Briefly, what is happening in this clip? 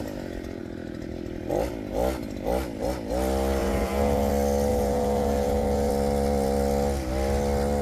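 Small brushcutter engine driving a bicycle's rear tyre by friction.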